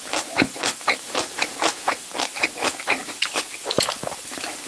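Close-miked mouth chewing spicy braised seafood with bean sprouts: short wet clicks and smacks, about three to four a second.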